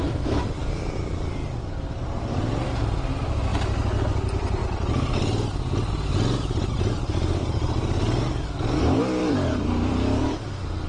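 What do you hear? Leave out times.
Royal Enfield Continental GT 650's parallel-twin engine and exhaust running as the bike rides along, heard from the rider's seat with wind rush.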